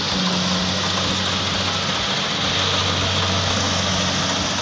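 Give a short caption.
Kubota rice combine harvester running steadily as it cuts and threshes standing rice: a constant low engine hum under the churning of its machinery.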